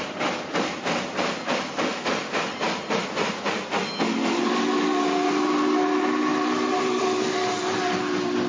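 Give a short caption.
SP&S 700, a 4-8-4 steam locomotive, starting away and accelerating hard.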